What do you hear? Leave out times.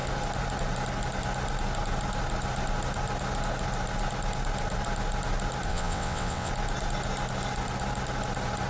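Low steady electrical hum and hiss of a recording setup, with a fast, even ticking running under it; no explosion sound is heard.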